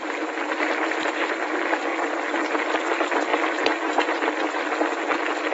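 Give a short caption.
Curry broth boiling vigorously in a black cast-iron pan: steady bubbling with many small pops.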